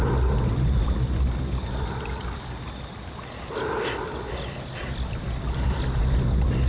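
Low, steady rumbling drone of a horror-film soundtrack, with a sharp click right at the start and a breathy swell about every four seconds.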